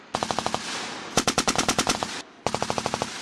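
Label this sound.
machine gun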